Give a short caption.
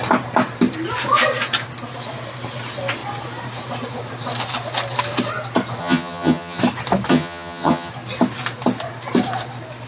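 Quick runs of sharp clicks and crackles while kindling is laid and lit on a wood cooking fire, with a few short animal calls.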